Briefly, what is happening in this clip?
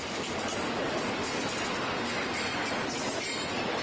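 Double-stack intermodal container train rolling past: steady rumble and rattle of the loaded well cars' wheels on the rails, with clickety-clack over the joints and occasional thin, high wheel squeal.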